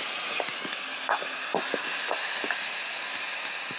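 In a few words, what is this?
air valve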